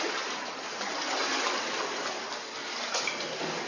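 Water splashing and trickling around a hand-rowed boat, its oars dipping into the water as it moves along.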